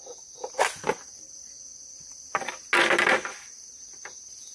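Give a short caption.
Chopping on wood.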